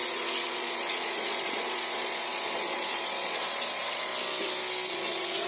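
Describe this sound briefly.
Small 12 V DC water booster pump running with a steady hum, and water pouring from the tap and splashing into a tub.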